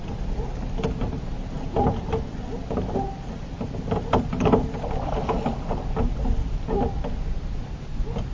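Irregular light splashing at the side of an aluminium fishing boat, with scattered knocks and clicks, while a hooked catfish is brought alongside. The sounds come thickest about halfway through, over a steady low rumble.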